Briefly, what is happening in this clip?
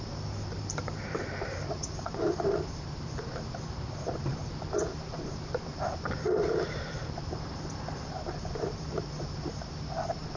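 Screwdriver prying at a plastic paint-can lid, with scattered faint scrapes and creaks.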